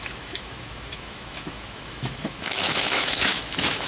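Plastic Ziploc bags crinkling as they are handled, starting a little over halfway in after a few faint clicks.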